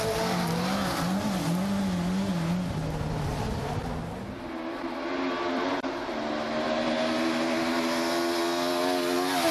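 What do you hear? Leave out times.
Rally-prepared Ford Escort Mk2s at full throttle on a gravel stage, one after the other.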